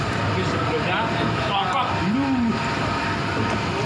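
Water sloshing and splashing in a basin as a duck carcass is worked by hand, over a steady rushing noise, with a voice talking briefly in the middle.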